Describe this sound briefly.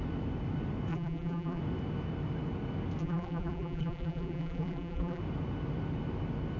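Steady engine and airflow noise of a Boeing 737-800 heard inside the cabin beside the wing. A low rumble runs with a faint steady whine over it.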